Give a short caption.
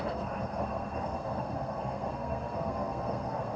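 Blower-fed propane forge running with a steady roar.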